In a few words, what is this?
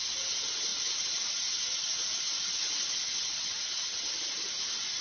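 TIG welder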